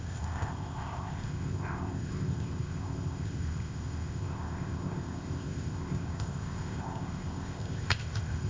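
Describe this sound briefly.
Boat motor running at a steady low speed.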